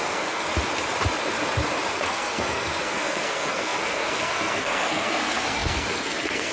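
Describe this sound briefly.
Small mountain stream cascading over rock ledges.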